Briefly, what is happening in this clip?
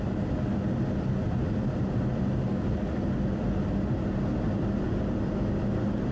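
Car interior noise while driving at highway speed: steady tyre and road rumble with a low engine drone.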